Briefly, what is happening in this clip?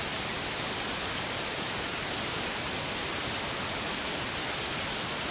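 A steady, even hiss, strongest in the high end.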